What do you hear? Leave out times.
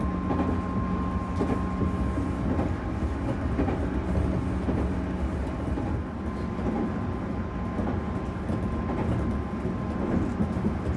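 Inside a JR 211 series 5000-subseries electric multiple unit car (KuMoHa 211-5606) running at a steady speed. Its MT61 externally-fanned traction motors hum at a nearly constant pitch over the rumble of the wheels, and the wheels click now and then over the rail joints.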